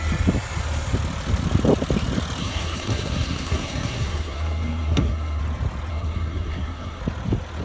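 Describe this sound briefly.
BMW 325i's 2.5-litre M20 straight-six idling steadily.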